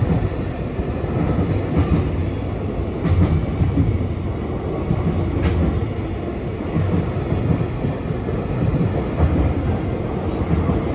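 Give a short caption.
A long container freight train, an EF210 electric locomotive hauling 24 Koki container wagons, rolling past steadily. Its wheels clatter over the rail joints in a repeating clickety-clack over a low rumble.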